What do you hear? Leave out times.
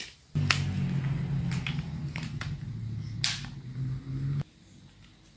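Small plastic snap-together building blocks clicking and clattering as hands handle and reshape a block robot.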